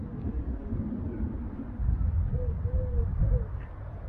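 A bird's three-note hooting call about two and a half seconds in: a short note, a longer one, then a short one. It sits over a steady low rumble.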